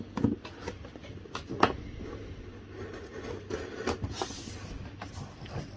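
A blade slitting packing tape along a cardboard box: faint scratching with scattered small clicks.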